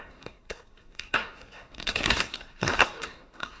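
A deck of tarot cards being shuffled and handled by hand: a run of soft clicks and card snaps, with two longer riffling rustles about two seconds in and just before three seconds.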